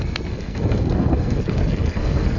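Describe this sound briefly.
Wind buffeting a handlebar-mounted action camera's microphone while a mountain bike rolls fast down a dusty dirt trail. The tyres make a steady rumble over the dirt, with a few small clicks and rattles from the bike.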